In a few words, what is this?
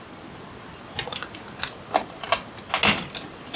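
screwdriver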